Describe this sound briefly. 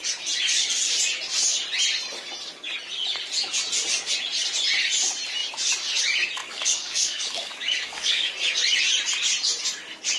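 A steady chatter of many small caged birds chirping, with wing flapping and a few sharp knocks among the cages.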